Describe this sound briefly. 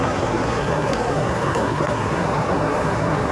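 Chevrolet Colorado ZR2 Bison pickup's engine running steadily at low revs as the truck crawls slowly up a rutted dirt trail, with a few faint clicks from the tyres and trail.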